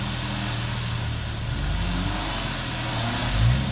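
Off-road 4x4's engine running under load in deep mud, revving up about three and a half seconds in, with a smaller rise in revs midway.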